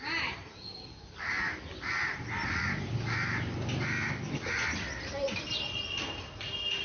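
A steady series of about seven harsh animal calls, roughly one every two-thirds of a second, followed near the end by a thin, high chirping tone.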